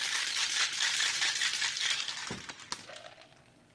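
Ice rattling hard inside a Boston shaker (mixing glass over a metal tin) as a cocktail is shaken to chill it. The shaking stops about two and a half seconds in, followed by a couple of sharp knocks.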